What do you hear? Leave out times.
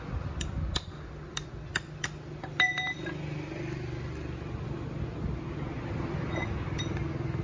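Metal hand tools (a short steel pipe and pliers) clicking and tapping against steel wire set in a bamboo stick.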